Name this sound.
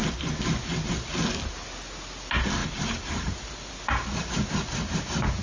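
rolling pin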